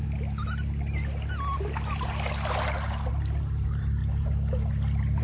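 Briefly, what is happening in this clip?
Shallow seawater splashing and trickling as a small curly-coated dog wades through it, over a steady low hum.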